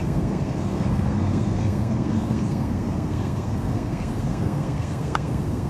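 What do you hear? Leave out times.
Steady low background rumble of an outdoor recording.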